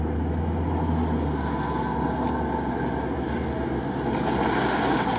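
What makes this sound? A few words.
SUV engine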